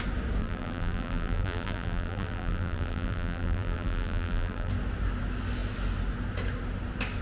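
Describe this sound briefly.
A steady low machinery rumble, with scattered clicks, knocks and a few short scraping hisses from knives working on a whole bluefin tuna.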